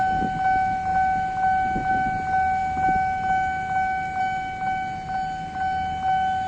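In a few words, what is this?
crossing bell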